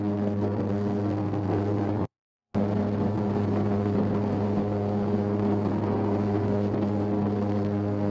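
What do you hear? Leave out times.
Cabin noise of a Bombardier Q400's Pratt & Whitney PW150A turboprops during the climb after takeoff: a loud, steady propeller drone with a low hum and its overtones.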